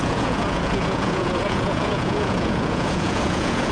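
Steady engine and street noise from a stopped city minibus, with faint, indistinct voices of people talking beside it.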